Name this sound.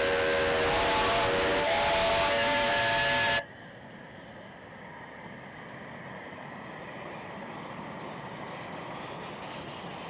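steam whistle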